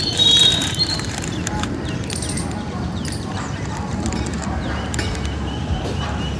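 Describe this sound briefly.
Outdoor ambience: a steady low rumble like wind on the microphone.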